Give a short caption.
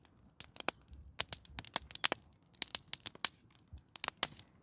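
Wood fire crackling, with irregular sharp snaps and pops from burning boards and branches.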